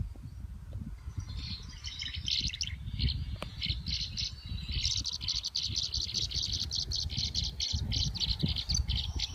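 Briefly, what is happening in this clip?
Tree swallows calling: long runs of fast, high, twittering chirps, some from the live flock and some recorded tree swallow calls played from a phone's bird app.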